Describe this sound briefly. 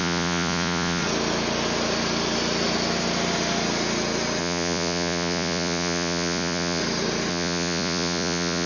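Wood-Mizer LT15 GO portable bandsaw mill running steadily, its engine under load as the band blade saws a pine log.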